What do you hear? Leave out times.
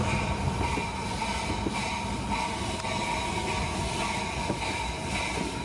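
Miniature-railway steam train running steadily along the track, with a faint regular beat.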